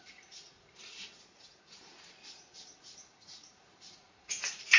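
Perfume atomizer spraying: a run of faint short hisses, then two sharp, louder spritzes near the end.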